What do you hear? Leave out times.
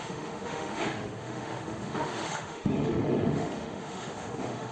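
Diwali ground spinner firework (chakri) hissing as it spins and throws sparks.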